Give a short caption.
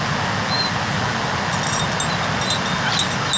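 Steady outdoor background noise with faint, distant voices and occasional faint dog barks and yips.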